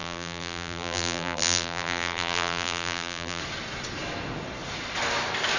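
Industrial factory ambience in a basement scrap area under stamping machines: a steady machinery rumble with a low hum, broken by two louder bursts of hissing noise, about a second in and again near the end.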